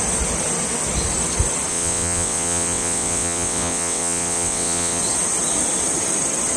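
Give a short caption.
Steady high-pitched chirring of insects, with a low hum of honeybees flying at a hive entrance beneath it.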